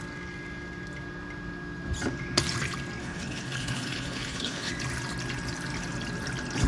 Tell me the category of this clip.
Sound effects > Natural elements and explosions